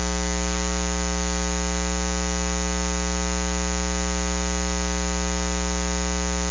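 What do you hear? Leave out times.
Steady electrical mains hum: a low buzz with a ladder of overtones, over a faint hiss.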